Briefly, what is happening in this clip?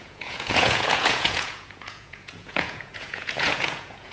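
Brown kraft-paper mailer bag crinkling in several short bursts as a hand rummages inside it and draws items out.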